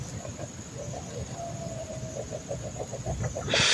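A chicken clucking faintly, with one drawn-out note in the middle and then a quick run of clucks that grows louder. A louder rustle starts just before the end.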